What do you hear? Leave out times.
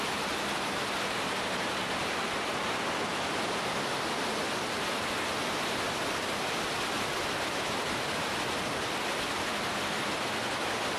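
Steady rush of wind buffeting the microphone of a motorcycle-mounted camera while riding at road speed, with a faint low hum of the bike's engine underneath at times.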